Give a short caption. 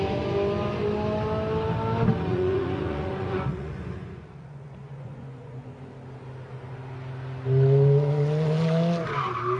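High-performance sports car engines on a racetrack, revving hard as the cars pass, with the revs climbing and dropping at gear changes.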